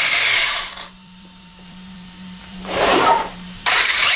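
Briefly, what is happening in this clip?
Arrma Talion 6S BLX's brushless motor and drivetrain revved hard with the wheels spinning free in the air, a loud high whir. It comes in three throttle bursts: a long one that starts suddenly, a short swell.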